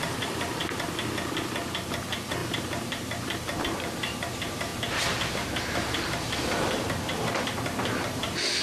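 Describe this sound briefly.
Key-wound Kieninger mechanical clock movement ticking steadily and faintly on its own, its escapement running again after the misaligned suspension was set right.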